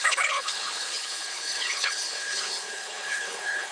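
Power tool working wood: a steady whine with a hiss of abrasion.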